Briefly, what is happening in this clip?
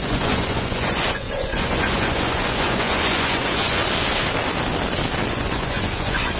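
A handheld spray lance fed from a canister, jetting cleaning fluid hard onto a bare cast-iron engine block: a loud, steady hiss of spray.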